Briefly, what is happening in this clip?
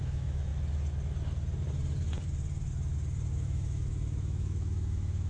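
Semi truck's diesel engine idling with a steady, low rumble.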